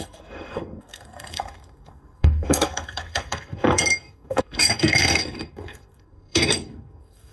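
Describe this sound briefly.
Crinkling and handling clicks from cling film around a sandwich.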